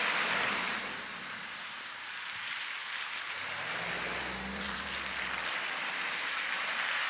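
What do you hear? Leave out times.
Vehicles passing on a wet, snowy street.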